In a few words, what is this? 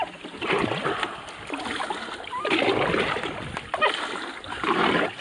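water splash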